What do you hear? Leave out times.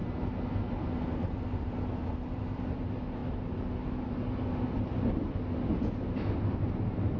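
Berlin U-Bahn F87 train running at speed, heard from inside the car.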